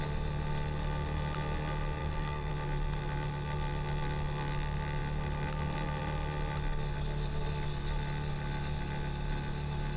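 2x2 all-wheel-drive motorcycle's engine running at a steady speed while riding, with a mechanical rattle over it.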